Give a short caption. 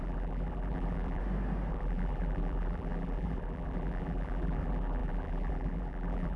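Gildemeister CTX 420 linear twin-spindle CNC lathe running, a steady dense mix of low machine hum and coolant-spray hiss.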